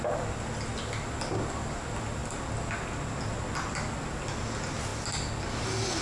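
A small porcelain tea cup set down on a wooden tea tray with a light click, followed by a few scattered soft clicks and taps of tea ware being handled, over a low steady room hum.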